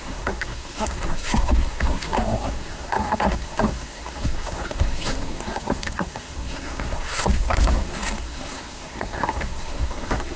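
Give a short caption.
Kayak paddle strokes splashing and dripping in the water at irregular intervals, a couple of them louder, over a low rumble of wind on the microphone.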